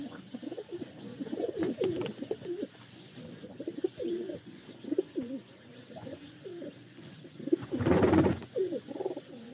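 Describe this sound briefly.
A loft of domestic pigeons cooing, many birds calling over one another without a break.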